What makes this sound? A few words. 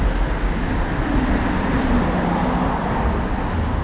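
dog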